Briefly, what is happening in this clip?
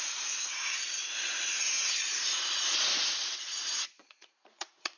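Compressed-air blow gun hissing in long blasts through a dishwasher's lower spray arm, blowing clogged debris out of its jets.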